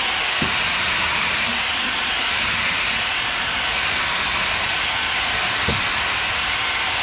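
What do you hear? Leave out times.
Pressure washer starting up.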